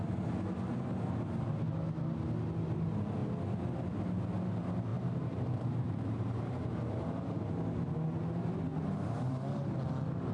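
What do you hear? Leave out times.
Several pre-1970 banger cars' engines revving hard together, rising and falling as they push and ram one another in a demolition derby, with a few short crunches of impact scattered through.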